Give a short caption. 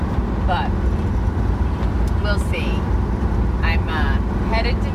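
Steady engine drone and road noise inside a Ford van's cab while driving, with a woman's voice talking on and off over it.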